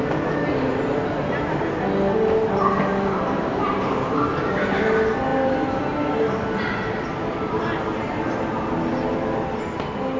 In the MRT station hall, Sony ECM-MS907, Sony Hi-MD MZ-RH1